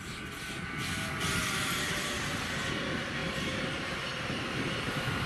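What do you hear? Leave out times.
A Stadler FLIRT electric multiple unit passing close by on the rails.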